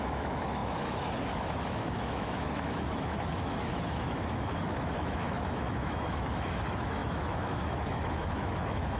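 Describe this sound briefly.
Steady street traffic noise: cars driving along a snowy city road.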